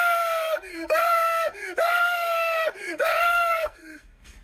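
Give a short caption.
A person screaming in fright.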